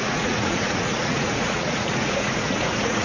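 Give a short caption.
Water running and splashing steadily over the tiers of a small stone garden fountain, spilling from basin to basin.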